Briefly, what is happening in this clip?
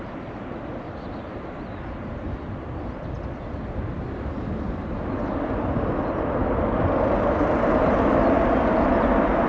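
Distant jet engine roar of an Airbus A380 during its landing rollout, a steady rumble with a faint held tone.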